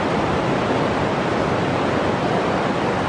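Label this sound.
creek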